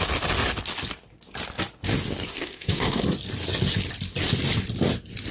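Clear plastic bag crinkling as the last handful of tangled costume jewelry is pulled out of it, with metal chains and pieces clinking. The rustle pauses briefly about a second in, and a sharp clink stands out about five seconds in.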